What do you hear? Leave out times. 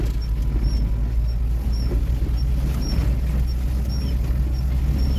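Car driving on a dirt road, heard from inside the cabin: a steady low rumble of engine and road noise.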